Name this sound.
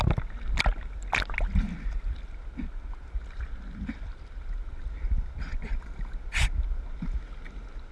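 water splashing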